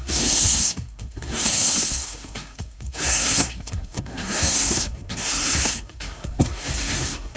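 Cordless drill-driver with a T25 Torx bit spinning in five short bursts of about half a second to a second each, backing out the screws that hold the glovebox in the dashboard. Small clicks and knocks of the tool and plastic come between the runs.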